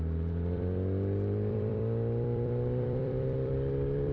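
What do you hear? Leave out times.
1000 cc inline-four superbike engine revving up and down through the gears.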